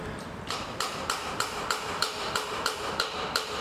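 Hammer blows in a steady rhythm, about three sharp strikes a second, beginning about a second in, over steady street background noise.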